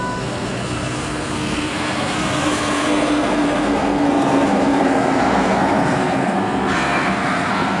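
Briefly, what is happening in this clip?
Diesel engines of heavy Scania grain trucks on the highway, over tyre and traffic noise.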